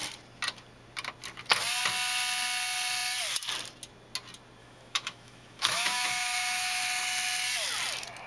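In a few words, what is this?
electric screwdriver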